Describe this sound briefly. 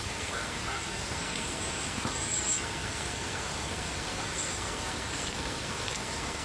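Steady wind noise through the woods.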